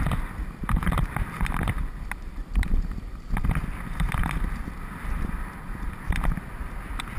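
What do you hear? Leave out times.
Dog sled runners sliding over snow with a steady hiss, broken by frequent irregular knocks and rattles as the sled bumps along.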